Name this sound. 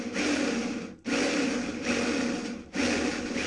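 electric drill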